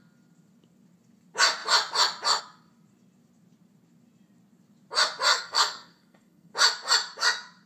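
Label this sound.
cockatoo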